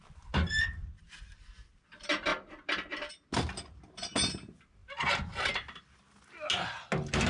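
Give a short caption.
A dozen or so irregular knocks and clanks, some with a short metallic ring.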